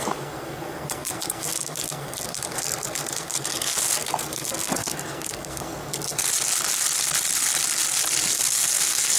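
Clear plastic bag crinkling as a wristwatch wrapped in it is handled and lifted out of its tin box. There are scattered crackles at first, then steady, louder crinkling from about six and a half seconds in.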